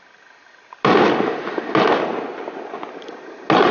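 Aerial firework shells bursting: a sudden bang about a second in, another about a second later with crackling that fades away, then a third bang near the end.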